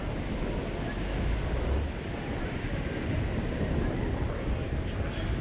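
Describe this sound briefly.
Ocean surf breaking and washing up the beach.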